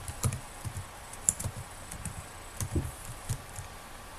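Typing on a computer keyboard: irregular single keystrokes as a word is typed.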